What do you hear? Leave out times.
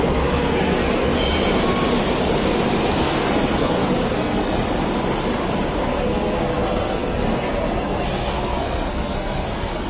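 Hong Kong Light Rail trains: one light rail vehicle running away from the stop, its rumble easing off.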